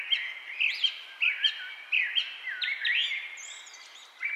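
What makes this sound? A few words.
bird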